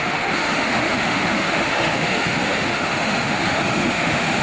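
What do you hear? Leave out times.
Turbulent floodwater rushing through white-water rapids in a swollen river, a loud, steady rushing noise that holds without a break.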